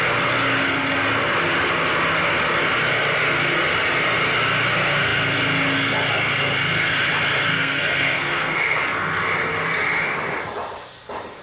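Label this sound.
noise music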